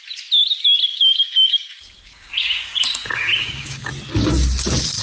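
A small bird singing a quick run of high, repeated chirps, followed by scattered knocks and a loud, dull thump near the end.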